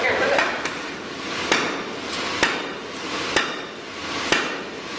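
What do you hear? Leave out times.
Sledgehammer blows on a red-hot striking-anvil block, driving a drift through its hardy hole.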